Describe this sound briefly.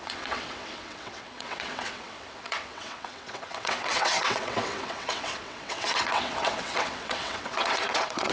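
Cardboard box and clear plastic blister tray being handled and opened.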